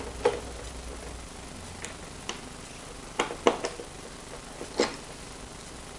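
A handful of faint metallic clicks and taps, about six spread over several seconds against near silence: a hand Torx key working the Torx 25 screws out of the headlight surround.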